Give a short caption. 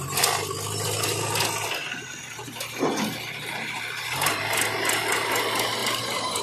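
Diesel engines of a JCB 3DX backhoe loader and a tractor running steadily.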